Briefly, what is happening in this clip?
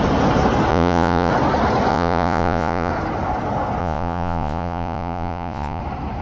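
BR Class 45 'Peak' diesel locomotive D123, with its Sulzer twin-bank diesel engine, running past along the platform with its train.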